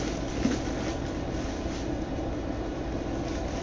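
Paper stuffing rustling softly as it is handled inside a leather tote bag, over a steady low rumble.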